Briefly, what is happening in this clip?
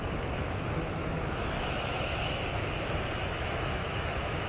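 Steady, unbroken roar of a fast mountain river's white-water rapids.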